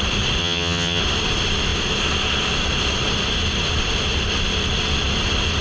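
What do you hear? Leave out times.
Motorcycle cruising steadily at highway speed: the engine's drone mixed with a steady rush of wind over the microphone, with no change in speed or gear.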